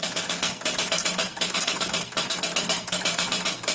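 Electro-mechanical relays and score motor of a 1974 Gottlieb Big Shot pinball machine clattering in a fast rhythm as it tries to start a game and reset, with a short pause about every three-quarters of a second. A steady low hum runs underneath.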